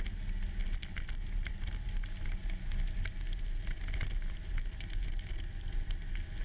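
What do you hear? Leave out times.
Snowmobile engine running under way, with many sharp ticks of snow spray striking the camera.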